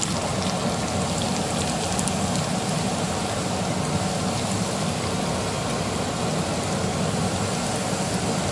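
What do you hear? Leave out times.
Hot oil sizzling and bubbling steadily around flour-coated chicken pieces deep-frying in a pan.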